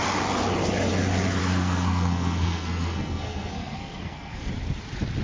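A propeller aircraft flying past: a loud engine and propeller rush that is strongest at first and fades, with a steady low drone from about a half to three seconds in.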